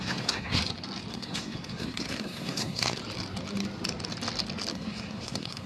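Scattered soft clicks and faint rustling of handling, with a thin plastic sheet crinkling as it is held over a ceramic photo plaque on a wooden table.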